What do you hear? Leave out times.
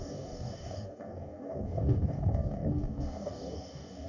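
Scuba diver breathing through a regulator underwater.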